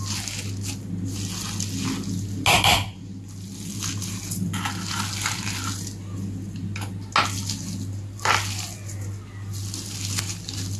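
Metal potato masher pressing boiled potatoes in a glass dish: soft, repeated squishing strokes, with two sharp clacks of metal on glass about two seconds in and a couple of lighter knocks later.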